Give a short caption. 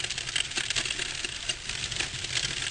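Crackling fire, a dense and steady patter of small crackles and pops that starts and stops abruptly.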